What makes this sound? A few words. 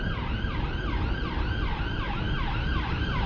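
siren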